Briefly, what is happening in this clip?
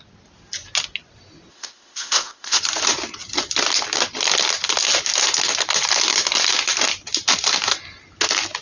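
Plastic candy wrapper of a small chewy-candy pouch crinkling as it is handled and torn open, in long crackling stretches with a few short pauses.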